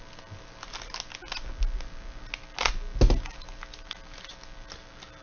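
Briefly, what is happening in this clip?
Foil trading-card pack crinkling and tearing as it is handled and opened, in scattered short crackles.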